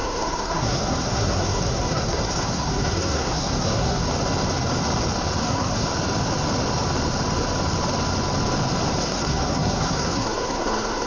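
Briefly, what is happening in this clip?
UH-60 Black Hawk helicopter heard from on board: a steady rotor and turbine drone with a thin, steady high whine.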